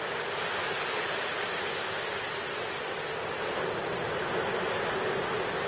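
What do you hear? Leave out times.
Ocean surf: waves breaking and washing up the beach in a continuous rush that swells and eases gently in loudness.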